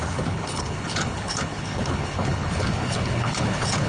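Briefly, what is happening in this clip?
Metal clicking and clinking of hand tools working on the lower control arm bolts.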